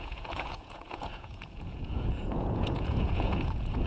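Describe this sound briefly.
Mountain bike rolling down a rocky, gravelly singletrack: tyres crunching over loose stones, with a steady stream of rattling knocks from the bike and a low rumble through the camera mount.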